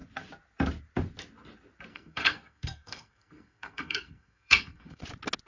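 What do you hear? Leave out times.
White 3D-printed plastic track tiles being handled on a table: repeated light knocks and clacks as pieces are set down and fitted together.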